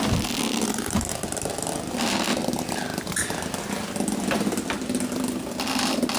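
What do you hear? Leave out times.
A small battery toy's motor buzzing steadily, with scattered clicks, knocks and rattles throughout.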